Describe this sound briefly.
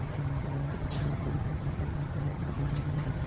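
Water dripping and pattering off a freshly washed box truck, scattered small drips over a low steady rumble.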